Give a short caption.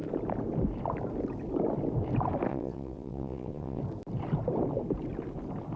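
Underwater ambience.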